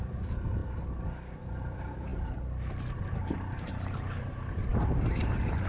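Steady low hum of a boat's machinery. A broad rushing sound grows louder about four and a half seconds in, with a few faint clicks before it.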